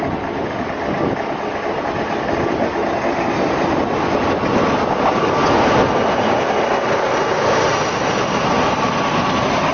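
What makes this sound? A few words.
diesel train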